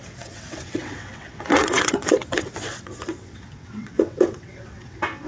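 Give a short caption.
Cats crunching dry kibble pellets: a few short, scattered crunching and rustling sounds.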